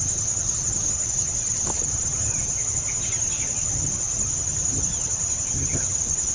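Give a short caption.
Steady, high-pitched, unbroken drone of insects in the forest, with a few faint bird chirps.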